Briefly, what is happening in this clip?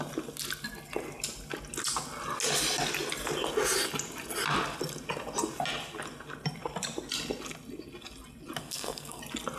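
Several people eating at a table: wet chewing and mouth sounds, with chopsticks and spoons clicking irregularly against ceramic bowls and plates.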